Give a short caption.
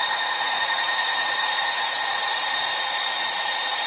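Small electric cooling fan running steadily.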